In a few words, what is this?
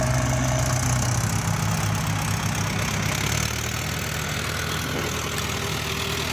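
engine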